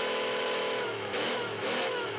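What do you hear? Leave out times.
Supercharged 12V71 Detroit Diesel two-stroke V-12 engine revving.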